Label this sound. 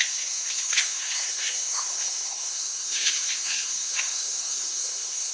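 insects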